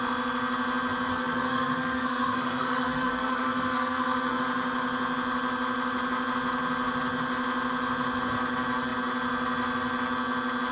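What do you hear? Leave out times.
Twin motors and propellers of an RC airplane heard from a camera on the plane itself.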